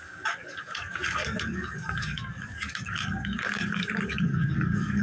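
Small clear plastic parts bag crinkling and crackling as it is handled and opened, in irregular bursts of crackles, with a low rumble underneath from about half a second in.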